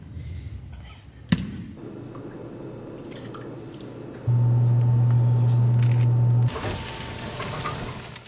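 Ingredients poured into a blender jug, with a sharp knock about a second in. A steady low hum then starts suddenly about halfway through, cuts off about two seconds later, and gives way to a hiss.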